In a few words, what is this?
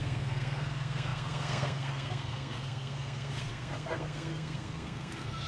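jeepney engine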